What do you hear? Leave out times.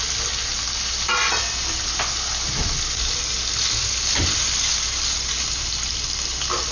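Paneer cubes shallow-frying in olive oil in a frying pan: a steady sizzle, broken by a few sharp knocks.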